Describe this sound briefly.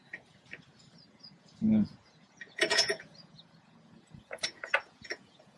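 Scattered light clicks and metal clinks of hardware being handled.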